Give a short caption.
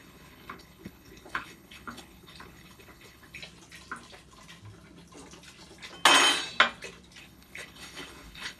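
Vegetable broth poured from a carton into an Instant Pot's metal inner pot.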